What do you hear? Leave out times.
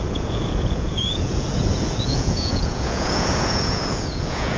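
Strong wind rushing over the camera on a Phase 6 radio-controlled glider in flight, a steady low buffeting roar.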